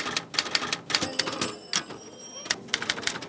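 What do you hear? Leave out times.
Manual typewriter typing Bengali text.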